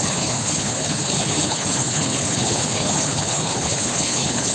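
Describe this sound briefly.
Steady rain falling on paving and grass, an even hiss with no distinct drops or other events.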